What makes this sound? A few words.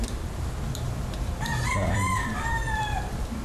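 rooster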